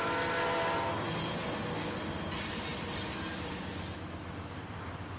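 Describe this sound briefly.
A Norfolk Southern freight train rolls past close by, its wheels and cars rumbling and clicking over the rail joints. The locomotive horn sounds long, long, short, long, the grade-crossing signal, growing fainter as the locomotives pull away.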